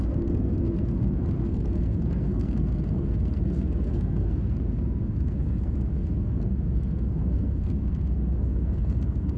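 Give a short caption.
Steady low rumble of a Boeing 737-800's engines and airflow, heard inside the passenger cabin.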